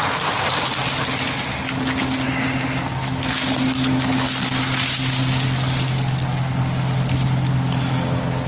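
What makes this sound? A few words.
gunshot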